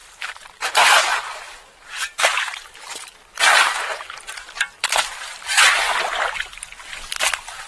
Keeler, CA, USA - Shoveling in Owens Lake bacterial pond
Metabolic Studio Sonic Division Archives:
Shoveling in bacterial pond on Owens Lake. Recorded with Zoom H4N recorder